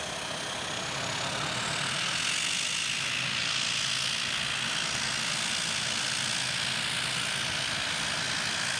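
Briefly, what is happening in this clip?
ATR-72 turboprop engines running with the propellers turning, a steady whine and propeller drone.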